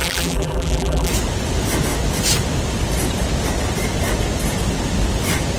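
Pencil tracing over a printed photo onto Pastelmat paper: faint, short scratchy strokes several times. There is a soft bump near the end.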